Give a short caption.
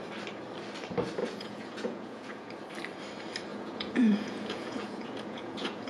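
Close-miked chewing of a mouthful of Subway sub sandwich: soft, wet mouth clicks and smacks.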